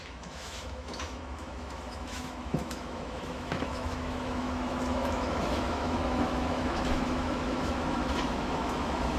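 A door opens with a few sharp clicks, then a steady machine hum and rushing rumble grows louder on the way outside.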